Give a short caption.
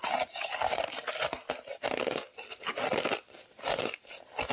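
Hard ice being bitten and chewed: a rapid, irregular run of loud crunches and cracks as the ice breaks between the teeth.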